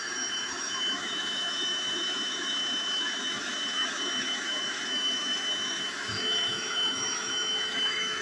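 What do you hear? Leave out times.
Bissell SpotClean portable carpet cleaner running, its motor giving a steady high-pitched whine under the noise of suction through the hand tool as it is worked over carpet.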